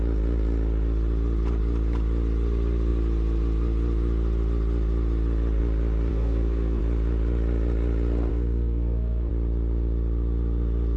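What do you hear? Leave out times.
Sport motorcycle's engine running steadily while being ridden at low speed, its note holding fairly even with only slight changes in pitch.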